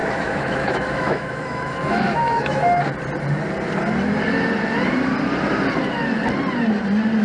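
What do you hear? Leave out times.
Doosan 4.5-ton forklift's engine running as it drives, heard from inside the cab.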